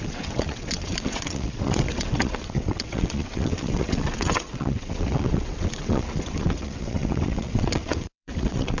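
Mountain bike descending a dirt forest trail at speed: wind buffeting the bike-mounted camera's microphone, with tyre rumble and steady clatter and knocks as the bike hits roots and bumps. The sound cuts out for an instant near the end.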